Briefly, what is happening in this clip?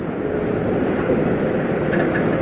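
Steady low rumble of a passing Great Lakes bulk freighter, with a faint steady hum in it, growing gradually louder.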